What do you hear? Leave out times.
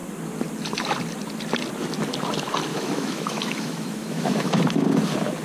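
Handling sounds in an inflatable boat: scattered light clicks and knocks.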